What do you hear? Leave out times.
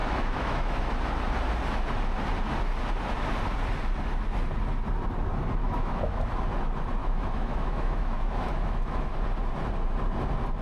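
Steady road and tyre noise with a low rumble inside the cabin of a Subaru Impreza driving at road speed.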